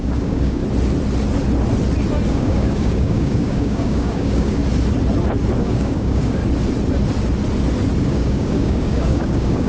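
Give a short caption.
Passenger ferry under way: a steady low drone of the ship's engines mixed with rushing wind and water noise.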